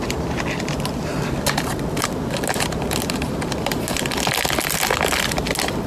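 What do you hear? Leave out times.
Small plastic wrapper of a Choco Heim chocolate wafer snack being crinkled and torn open by hand.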